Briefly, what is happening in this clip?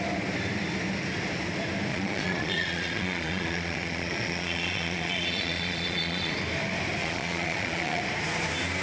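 Close street traffic: motorcycle tricycles and jeepneys running past, a steady dense engine and road noise.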